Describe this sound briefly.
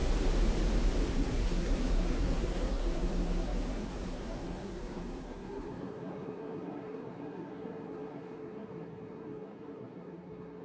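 Hurricane-force wind blowing loudly around a house, with a heavy rumble of wind buffeting the microphone.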